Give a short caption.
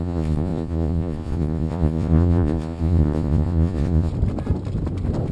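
Wind rumbling and buffeting on a GoPro camera's microphone, with many light irregular knocks and a low steady hum underneath.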